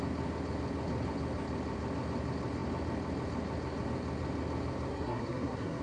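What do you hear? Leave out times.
Cummins ISC inline-six diesel engine of a 1999 NovaBus RTS transit bus, heard from inside the bus, running steadily at an even pitch that does not change.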